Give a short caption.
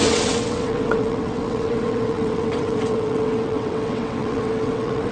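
Hands handling Panini Prizm foil packs and chromium trading cards: light clicks and rustles as cards are thumbed through.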